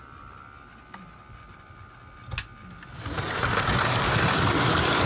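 Model Flying Scotsman locomotive setting off along the track about three seconds in: its small electric motor and wheels on the rails make a steady mechanical running sound that grows louder. A single click comes just before it starts.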